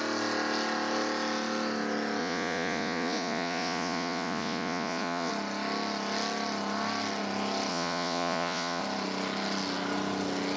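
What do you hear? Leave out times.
Vintage tractor engine working hard under load as it drags a tractor-pulling weight-transfer sled. It runs at nearly constant revs with a steady note.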